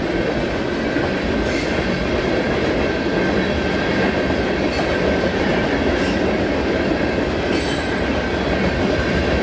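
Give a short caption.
Cars of a loaded rock train rolling past at steady speed, a continuous rumble of steel wheels on rail.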